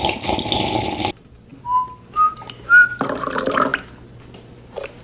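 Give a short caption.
A man whistling: three short notes, each higher than the last.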